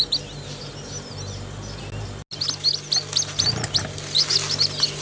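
Newly hatched chicks, Japanese quail and chicken, peeping in short high chirps. The chirps are sparse at first; after a brief break about two and a half seconds in, many come in quick succession.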